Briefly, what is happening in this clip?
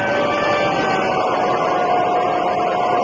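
Small electric blower-vacuum motor running loudly and steadily through its hose.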